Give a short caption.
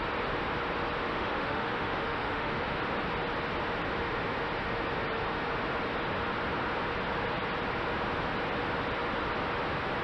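Electric motor and propeller of an FPV flying wing, heard from its onboard camera: a pitched whine as the motor spins up at launch.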